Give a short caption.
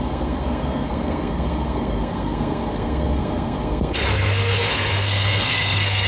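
Metal lathe running steadily, a low machine hum with a few sharp knocks of metal on metal.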